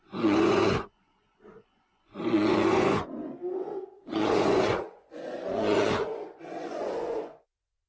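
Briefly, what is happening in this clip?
Bear roaring.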